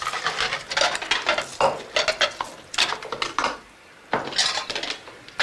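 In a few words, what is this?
dishes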